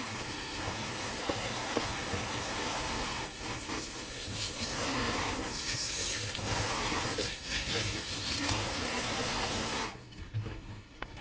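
Tap water running into a sink while hands are washed under it, a steady rush that stops about nine and a half seconds in.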